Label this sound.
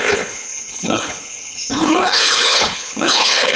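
hog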